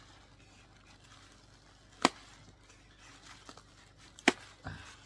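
A utility razor knife being handled: two sharp clicks a little over two seconds apart, then a soft thump near the end. The knife's blade is dull and due for a change.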